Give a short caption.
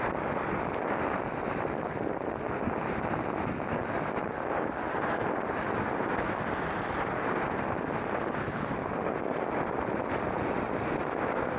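Steady wind noise on the microphone of a camera moving along a road: an even rushing hiss with small fluctuations and no engine note standing out.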